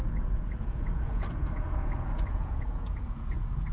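Road and engine noise inside a moving car's cabin, a steady low rumble, with the turn signal ticking evenly about three times a second. A few faint knocks from the road can be heard along the way.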